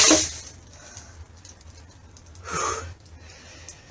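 Tail of a crash as bags of canned goods and a luggage scale hit the floor after the 3D-printed GT-PLA hook holding them breaks under load, dying away within half a second. Then a single short breath about three seconds in.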